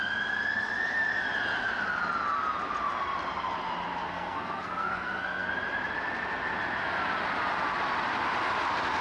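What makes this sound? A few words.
fire engine siren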